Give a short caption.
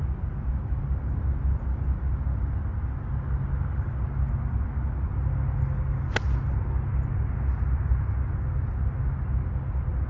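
Steady low outdoor rumble with faint high bird chirps.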